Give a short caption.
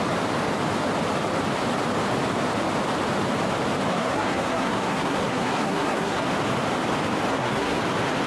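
Floodwater of a swollen river rushing and churning white over rocks and a weir, a steady even rush.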